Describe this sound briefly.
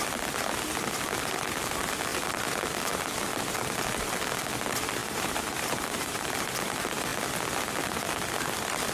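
Steady rain, with many separate drops ticking close by.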